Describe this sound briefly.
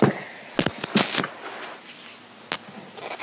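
Handling noise: a phone being moved about and set down on a carpeted floor, with scattered knocks, clicks and rustles.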